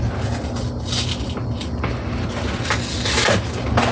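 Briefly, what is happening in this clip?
Plastic wrapping of a sausage package crinkling as it is torn open by hand.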